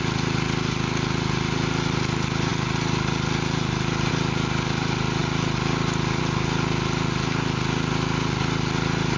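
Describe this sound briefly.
Small gas engine of a Craftsman front-tine rototiller running steadily while its tines churn through garden soil.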